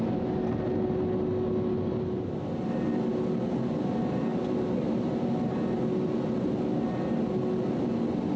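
Airliner cabin noise while taxiing: jet engines at low taxi thrust make a steady rumble and hiss with a faint hum. Near the end the hiss drops away, leaving a steady low hum.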